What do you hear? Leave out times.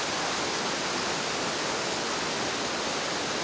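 Mountain creek cascading over boulders.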